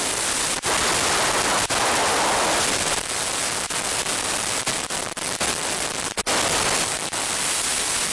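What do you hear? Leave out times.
Wind blasting over a phone microphone on a motorcycle running at around 170 km/h, overloading it into a harsh, distorted rush with brief dropouts. The engine is buried under the wind.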